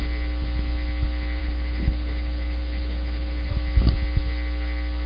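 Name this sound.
mains hum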